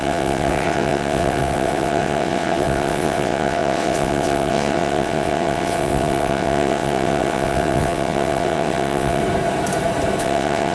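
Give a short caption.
A steady mechanical hum with hiss and several held tones.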